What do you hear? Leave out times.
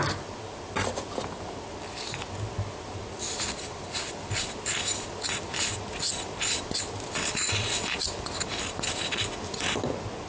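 A tiny plastic spatula scraping and stirring inside a small clear bowl, mixing soft toy dough with starch.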